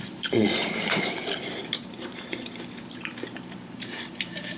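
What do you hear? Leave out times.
Sipping through the straw of an insulated water bottle.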